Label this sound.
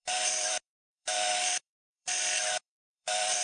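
bandsaw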